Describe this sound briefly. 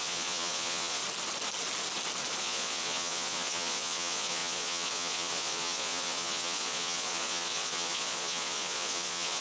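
Steady rain falling, an even hiss with a few louder single drops ticking now and then.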